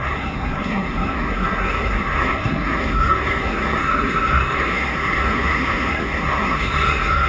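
Polaris RMK Pro snowmobile's two-stroke engine running steadily as the sled rides along a trail, its note rising and falling a little with the throttle.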